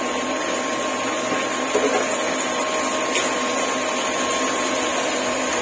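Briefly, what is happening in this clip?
Tofu, mushrooms and bell pepper cooking in oyster sauce in a pan.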